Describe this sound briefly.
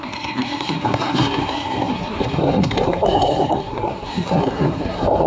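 Spinning reel being cranked to wind in a hooked fish, its gears ticking in short spells. Wind buffets the microphone and sea water sloshes along the boat.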